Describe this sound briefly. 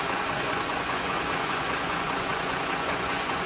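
Mercedes-Benz fire engine's diesel engine idling steadily while it stands parked.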